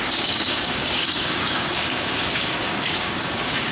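Kitchen tap running steadily into a sink, a continuous even hiss of water.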